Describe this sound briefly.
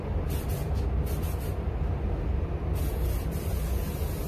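Spray gun hissing as Cerakote ceramic coating is sprayed onto a pistol slide.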